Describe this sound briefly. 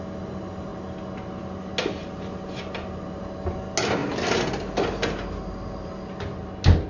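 Oven door opening and metal baking trays being slid out over the oven rack, with a string of separate knocks and scrapes over a steady low hum.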